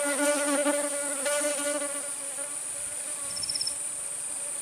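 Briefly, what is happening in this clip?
A flying insect buzzing close by.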